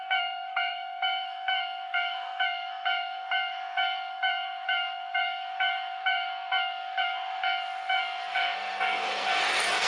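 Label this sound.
level crossing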